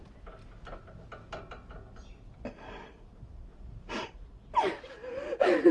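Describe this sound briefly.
An elderly bedridden man gasping and wheezing for breath.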